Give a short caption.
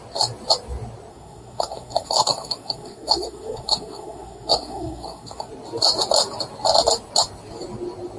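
Megaminx puzzle being turned fast by hand: bursts of plastic clicking and rattling as its faces are twisted.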